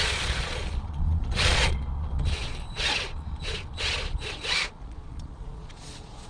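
Cordless drill run in a string of short bursts to back a bolt out of a wooden hip board and steel hoop pipe.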